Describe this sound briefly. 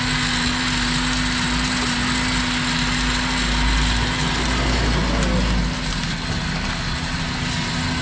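A motor running steadily with a constant low hum.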